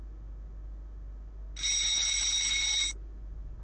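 Quiz countdown timer's time-up alert: a bright bell-like ringing tone lasting a little over a second, starting about two seconds in as the timer reaches zero. A low steady hum lies under it throughout.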